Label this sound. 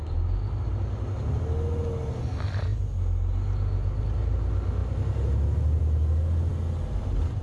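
truck engine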